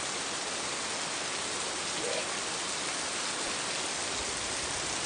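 Heavy rain pouring steadily onto standing floodwater and the ground, a dense even hiss that stays at one level throughout.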